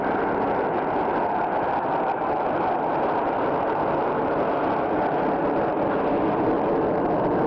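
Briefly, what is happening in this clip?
Jet engine noise from a formation of military jets flying overhead: a loud, steady rush.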